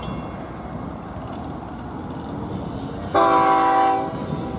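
Train horn blowing one blast of about a second, several tones sounding together as a chord, about three seconds in.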